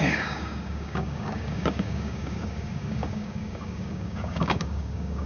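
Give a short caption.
Scattered light metallic clicks and a short scrape of needle-nose pliers gripping and working the AC orifice tube out of its line, over a steady low hum.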